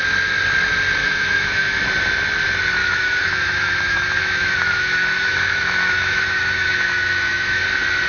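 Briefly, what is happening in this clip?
Electric motors and propellers of a WLtoys V262 quadcopter whining steadily as it hovers, heard from the camera on board; the pitch dips and rises slightly now and then.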